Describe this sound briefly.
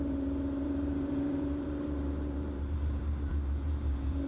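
Race car engine heard from inside the cockpit.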